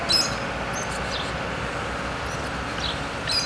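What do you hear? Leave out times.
Black-capped chickadees calling: a scatter of short, high chirps and sharp chip notes.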